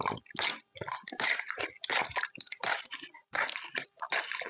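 A man eating cubed gelatin with his mouth down at the bowl: a run of short, wet chewing and slurping noises, about two a second.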